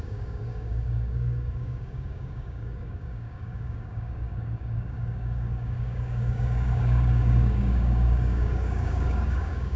Tallinn, Baltijaam trash bins - Tallinn, Baltijaam trash bins (recorded w/ kessu karu)
hidden sounds, omnidirectional microphones in two frequency-filtering trash bins at Tallinns main train station. the frequency is dictated by the amount of trash.